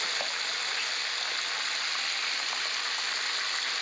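Whole catfish deep-frying in a pan of bubbling oil: a steady sizzle with occasional small pops.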